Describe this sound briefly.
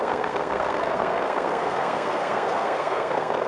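Wind from the paraglider's airspeed blowing over the camera microphone: a loud, steady rushing noise.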